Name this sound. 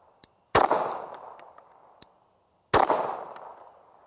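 pistol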